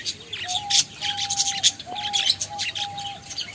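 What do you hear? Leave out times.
A flock of budgerigars chirping and chattering in rapid, overlapping high notes, with a few lower whistled notes now and then.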